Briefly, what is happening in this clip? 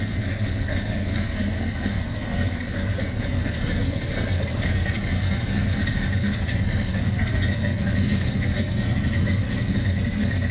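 1970 Chevrolet C-10 pickup's engine idling steadily, with a deep even note and no revving.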